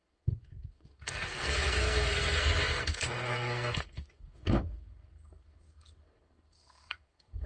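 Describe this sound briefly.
Cordless impact driver running a screw into the drill's plastic housing.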